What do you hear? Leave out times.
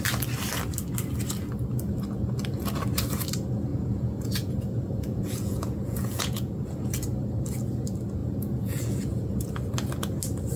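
Plastic binder pocket pages and photocard sleeves rustling and crinkling as cards are slid out of and into the pockets, with many short scrapes and clicks, over a low steady hum.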